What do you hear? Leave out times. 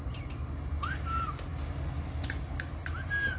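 A person whistling two short notes to get a rabbit's attention.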